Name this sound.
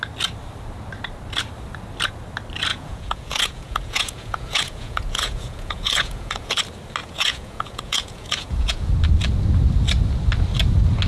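crackling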